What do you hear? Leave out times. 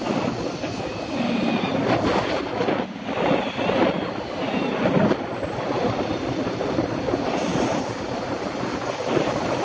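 Wind buffeting the microphone of a camera on a moving bicycle, an uneven rushing rumble mixed with the noise of tyres on the road surface.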